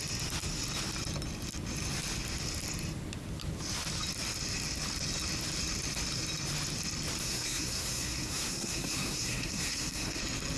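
Spinning fishing reel being cranked as a hooked small bream is wound in: a steady whir with many light clicks.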